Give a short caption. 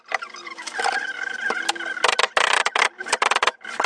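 Rapid, irregular knocks and taps, mixed with short squeaky tones: a rubber mallet tapping a rubber mat down onto the steel shelf of a welding cart.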